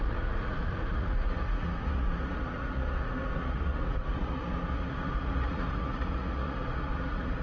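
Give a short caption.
Snowmobile engine running under way, its pitch rising and falling with the throttle.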